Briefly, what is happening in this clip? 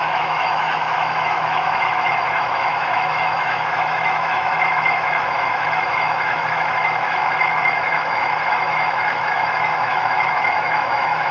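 HO scale model coal train rolling past: a steady clatter of the hopper cars' wheels on the track, over the low, even diesel engine sound from the GE C39-8 locomotive's LokSound decoder.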